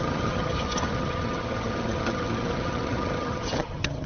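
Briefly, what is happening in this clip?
Dodge Neon's four-cylinder engine running at low speed as the car crawls along deep ruts on a dirt trail.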